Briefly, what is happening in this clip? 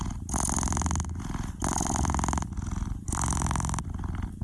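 A domestic cat purring continuously: a low rumble that swells and fades in an even, repeating rhythm with its breaths in and out.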